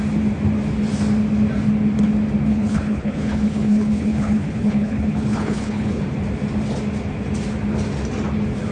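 Interior running noise of a Class 345 electric train under way: a steady low hum over rumble, with a few faint clicks now and then.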